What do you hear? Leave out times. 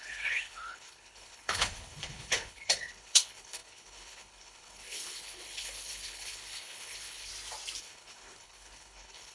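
Household sounds from an adjoining room.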